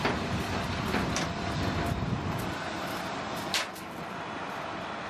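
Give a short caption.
International 4300 truck's diesel engine idling steadily, with occasional sharp metal clanks and rattles from the steel side panels and their latch chains being handled.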